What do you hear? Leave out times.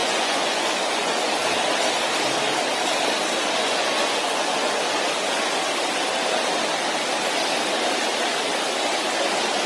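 A congregation praying aloud all at once, many overlapping voices blending into a steady wash of sound with no single voice standing out.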